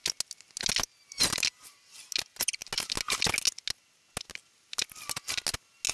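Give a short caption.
Wooden mallet striking a chisel to chop a hinge recess into an ash lid, in four runs of rapid sharp taps.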